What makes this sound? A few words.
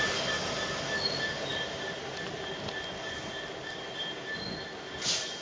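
diesel locomotive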